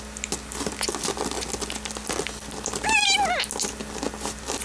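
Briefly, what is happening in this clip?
A newborn kitten mews with short, high-pitched cries, a few at a time.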